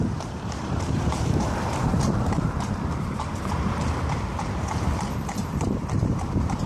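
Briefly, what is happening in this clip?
A carriage horse's hooves clip-clopping in a steady rhythm on a wet city road as it pulls an open carriage.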